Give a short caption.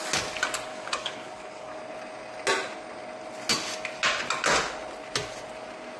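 A metal skimmer clinking and scraping against a stainless steel stockpot and a metal tray as boiled eggplants are lifted out one by one. The clinks come in irregular clusters over a faint steady hum.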